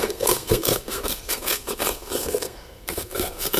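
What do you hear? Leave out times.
Scissors cutting a thin strip from corrugated cardboard: a run of short, crisp snips and crunches.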